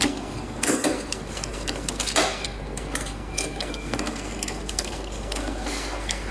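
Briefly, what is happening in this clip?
Hand screwdriver clicking and scraping on metal as screws are driven in to mount a pressure regulator on the machine's sheet-metal panel.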